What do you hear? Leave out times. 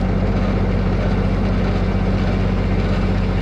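LS compact tractor's diesel engine running at a steady speed, an even low drone that holds the same pitch throughout.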